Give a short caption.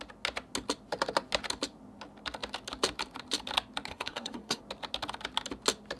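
Fast, continuous typing on an AJAZZ 308i Bluetooth keyboard with round typewriter-style keycaps: a dense run of key clicks broken by a few brief pauses.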